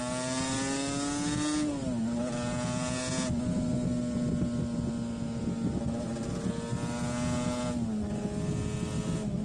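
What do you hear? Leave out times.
Onboard sound of a 1984 Yamaha RD500's liquid-cooled 499 cc V4 two-stroke engine on the road. It pulls through the gears.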